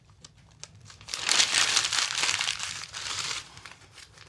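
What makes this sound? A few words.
crumpling trash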